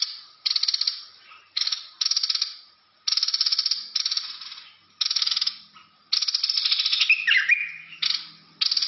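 A caged bulbul (merbah lekir) giving a harsh, rapid rattling chatter in repeated bursts, each about half a second to a second long, close after one another. A brief squeaky note that glides up and down comes about seven and a half seconds in.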